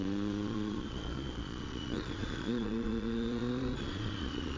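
Triumph Daytona sport bike coasting with the clutch disengaged, under steady road and wind rush. The engine hums at a low, steady pitch, drops out for a moment and comes back, and near the end a high whine falls in pitch as the bike slows.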